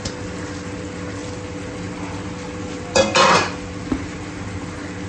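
Olive pickle frying gently in a pan with a quiet steady sizzle, and a short metal clatter about three seconds in as a steel dish beside the pan is moved.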